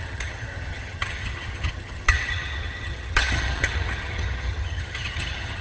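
Badminton play: a string of sharp racket-on-shuttlecock hits, about a second apart or closer, over dull low thumps from a player's footsteps on the court.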